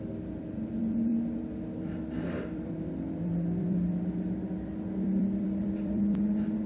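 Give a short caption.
Electric traction motors of an NS Koploper (ICM) train, heard from inside the door vestibule as the train pulls away and accelerates: a hum that rises slowly in pitch and grows louder over a steady tone.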